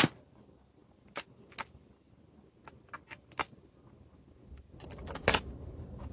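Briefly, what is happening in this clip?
Rabbit eating Chinese cabbage leaves close to the microphone: scattered crisp crunches and clicks of biting and chewing.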